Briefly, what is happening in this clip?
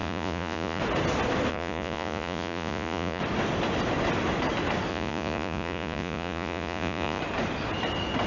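Subway train drawing into an elevated station and slowing, its steel wheels clattering and rumbling on the rails of the elevated structure.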